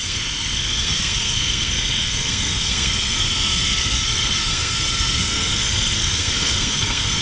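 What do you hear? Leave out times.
Go-kart engine at racing speed, its pitch climbing under acceleration and dropping back into the corners several times, over a heavy low rumble of wind on the onboard microphone.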